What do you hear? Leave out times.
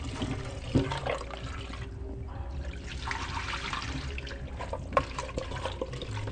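Kitchen tap running into a steel sink while an aluminium cooking pot is rinsed by hand, its water poured out into the sink, with a couple of sharp knocks.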